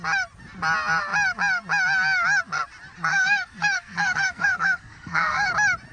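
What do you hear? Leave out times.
Snow goose call blown loud and fast.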